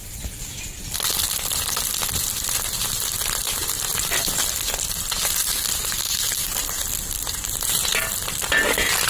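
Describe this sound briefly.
Fish steaks sizzling as they fry in hot oil in an iron wok, with occasional clicks of a metal spatula.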